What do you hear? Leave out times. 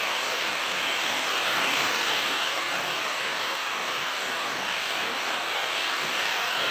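Steady, even rushing noise that does not change through the whole stretch, with no clear calls or knocks standing out.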